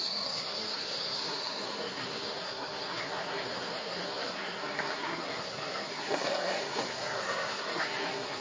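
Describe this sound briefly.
A long model freight train of hopper cars rolling steadily along the track, with the sound sped up with the footage.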